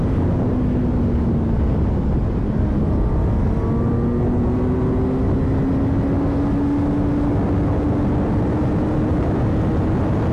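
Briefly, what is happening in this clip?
Kawasaki Z900 inline-four with an Arrow titanium slip-on exhaust pulling hard at high speed. Its note climbs steadily and dips briefly at each of a few upshifts, under heavy wind rush over the microphone.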